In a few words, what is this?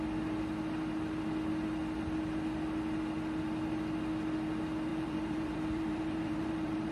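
sawmill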